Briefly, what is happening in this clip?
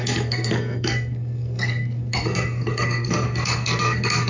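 Metal teaspoon stirring salt into a glass of water, clinking rapidly against the inside of the drinking glass.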